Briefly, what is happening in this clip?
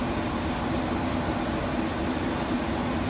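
Steady flight-deck noise of a Boeing 737-800 in flight: the even rush of air around the cockpit with a low hum and a faint high whine from the ventilation and equipment fans.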